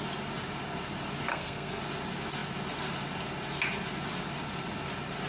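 Raw shrimp being peeled by hand in a bowl: faint wet squishing and a few small clicks of shell, the sharpest about three and a half seconds in, over a steady low hum.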